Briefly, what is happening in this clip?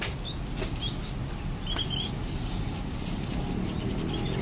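Small finches, munias, chirping with short high calls scattered throughout, and wing flutters as they flit about.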